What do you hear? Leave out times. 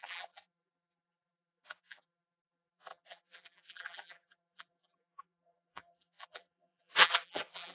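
Crinkling of a foil trading-card pack wrapper and the flick and slide of cards as the pack is opened and the cards are handled, in scattered small clicks and crackles.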